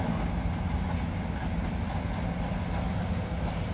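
Diesel engines of demolition excavators running steadily: a low rumble with a constant hum and a few faint knocks.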